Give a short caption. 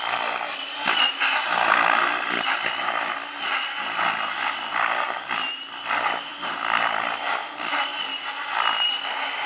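Compass Atom 6HV electric model helicopter in flight, its motor and rotor head giving a high, steady whine that wavers slightly in pitch. Wind gusts buffet the microphone the whole time.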